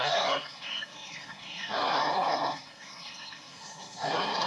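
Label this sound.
elephant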